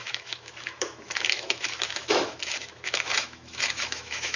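A plastic packaging pouch crinkling and crackling as it is slit with a utility knife and pulled open. The crackles come irregularly, loudest a little over halfway through.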